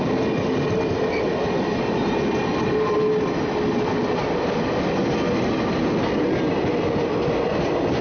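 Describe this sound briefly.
Passenger coaches of a diesel-hauled excursion train rolling past: a steady rumble of steel wheels on the rails, with faint steady whining tones over it.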